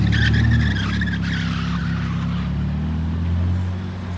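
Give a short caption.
Ferrari Roma's twin-turbo V8 idling.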